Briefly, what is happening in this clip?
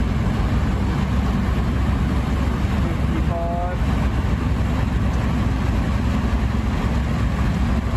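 Engines of several vintage tractors running as they drive slowly past one after another, a steady low engine note with no let-up.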